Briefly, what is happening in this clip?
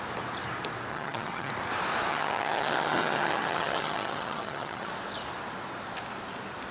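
City street ambience: steady traffic noise.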